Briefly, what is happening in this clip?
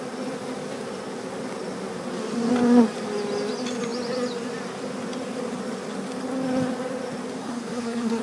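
A swarm of honeybees buzzing: a steady, dense hum from the mass of bees. It swells louder a few times as single bees fly close past.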